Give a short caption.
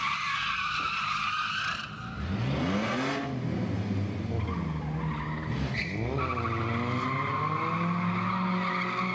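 Chevrolet Silverado pickup drifting, its engine held at high revs and tires squealing continuously.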